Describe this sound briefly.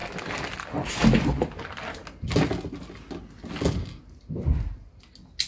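Crumpled packing paper and plastic rustling and crinkling as hands dig into a cardboard box and pull items out, with a few sharper knocks of handling.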